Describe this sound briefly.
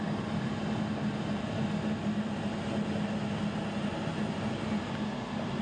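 Coleman TG9S gas furnace running steadily just after start-up with its burners lit: a constant hum over an even rush of air and flame.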